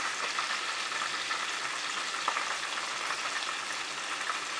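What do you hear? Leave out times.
Tempura-battered chicken deep-frying in vegetable oil: a steady crackling sizzle with many small scattered pops.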